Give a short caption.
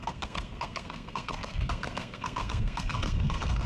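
Horse hooves clip-clopping on a paved road: a quick, uneven run of hoofbeats from two ridden horses moving at a brisk pace.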